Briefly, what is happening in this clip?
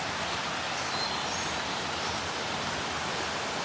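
Tropical forest ambience.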